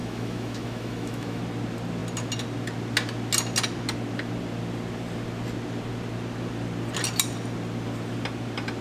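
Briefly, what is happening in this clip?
Metal hand tools clicking and clinking against the valve train of a Paccar MX-13 diesel during a valve adjustment: a dozen or so scattered sharp clinks.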